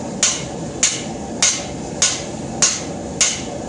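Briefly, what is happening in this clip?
Hand hammer striking red-hot plow share steel on an anvil, drawing out a knife blank.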